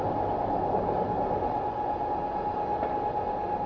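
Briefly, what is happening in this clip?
Diesel train running steadily along the track: an even rumble with a constant high whine held at one pitch throughout.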